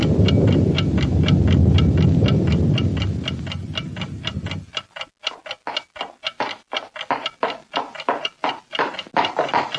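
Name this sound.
clock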